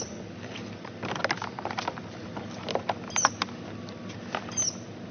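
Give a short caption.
Plastic clicks and knocks of a kayak fish finder being handled on its mount.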